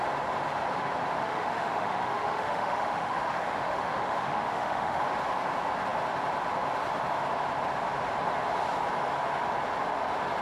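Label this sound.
train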